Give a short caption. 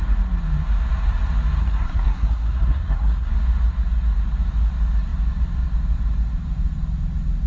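Nissan 350Z's 3.5-litre V6 with the muffler deleted.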